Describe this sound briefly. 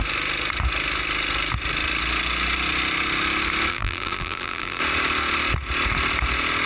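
Go-kart engine heard on board while lapping.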